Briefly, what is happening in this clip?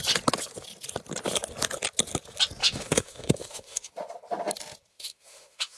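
Quick, irregular clicks, scrapes and rustles of hands and tools working around a tractor's transmission and hydraulic fittings.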